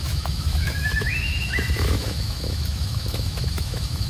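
Outdoor forest ambience: a steady low rumble and a steady high drone, with a short whistled call that steps up and then down in pitch, about a second in.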